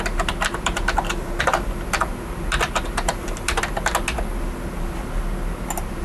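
Typing on a computer keyboard: a quick, irregular run of key clicks lasting about four and a half seconds, then a single click near the end, over a faint steady hum.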